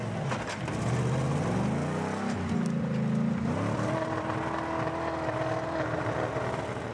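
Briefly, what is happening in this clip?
Off-road 4x4's engine revving up and down repeatedly as it drives through loose sand, its pitch rising and falling with the throttle.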